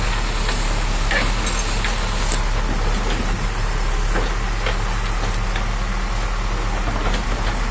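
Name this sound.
backhoe loader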